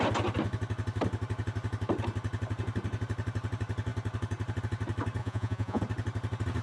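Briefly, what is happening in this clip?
Vehicle engine idling steadily with an even pulse.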